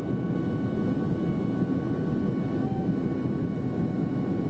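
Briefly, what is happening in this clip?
Boeing 767-300ER jet engines heard inside the cabin at climb power after takeoff: a steady rush with a steady multi-tone whine over it.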